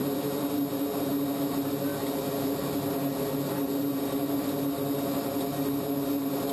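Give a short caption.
A C-2A Greyhound's twin Allison T56 turboprop engines and propellers running steadily, heard from inside the cockpit as a constant, loud drone.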